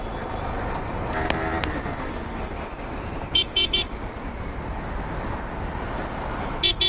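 Steady low road and wind noise of a moving motorcycle in traffic, with vehicle horns sounding: a short horn about a second in, three quick high-pitched beeps around three seconds in, and another horn just before the end.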